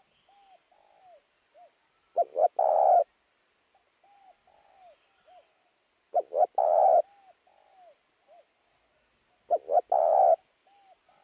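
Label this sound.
dove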